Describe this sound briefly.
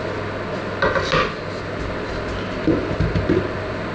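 A few separate knocks and clatters of kitchen work. A small wooden board is tapped against a steel cooking pot as sliced onion is scraped into it.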